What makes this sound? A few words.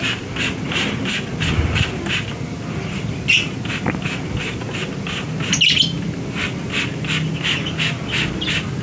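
spray bottle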